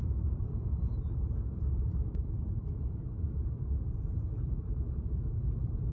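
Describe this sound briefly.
Steady low rumble of road and engine noise inside a moving vehicle's cabin at highway speed.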